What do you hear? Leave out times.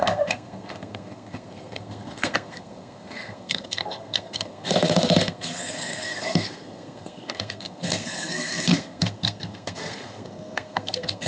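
Screws being taken out of a JBL Flip 3 speaker's plastic housing: scattered clicks and taps of the screwdriver and plastic parts, with several short whirring runs of a small electric screwdriver.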